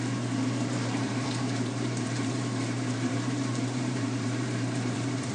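Eggs frying in a pan on a lit burner: a steady sizzling hiss over a low, constant hum.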